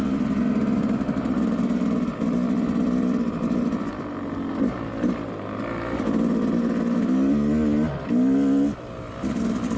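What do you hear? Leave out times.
Two-stroke dirt bike engine under way, its revs rising and falling again and again with the throttle.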